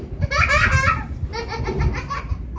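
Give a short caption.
Small children laughing: several bursts of high-pitched, pulsing belly laughs and giggles.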